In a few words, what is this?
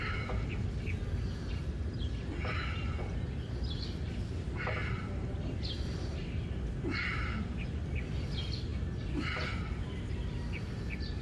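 breathing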